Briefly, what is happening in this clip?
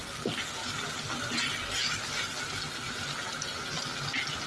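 A wooden spatula stirring white beans in sauce in a pan, with soft scrapes and scattered light clicks over the faint sizzle and bubbling of the sauce cooking.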